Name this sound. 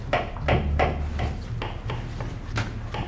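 knife chopping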